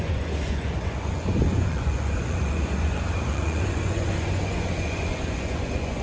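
Steady low rumble of heavy vehicle noise, with a faint steady high whine above it.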